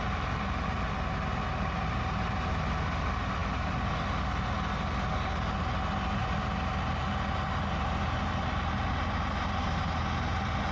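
Fiat 640 tractor's diesel engine running steadily under load, driving a wheat thresher as it threshes wheat. The thresher adds a steady whine on top of the engine's even drone.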